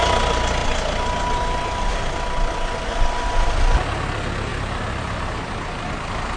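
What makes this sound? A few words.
tractor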